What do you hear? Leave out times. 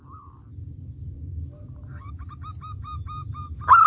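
Zebra dove (perkutut) cooing.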